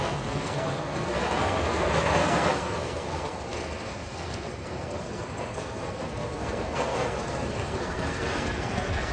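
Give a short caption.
A Jet Star-model steel roller coaster car running on its steel track, its wheels rumbling and clattering as it swells and fades past.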